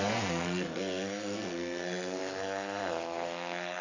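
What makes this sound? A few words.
motorcycle engine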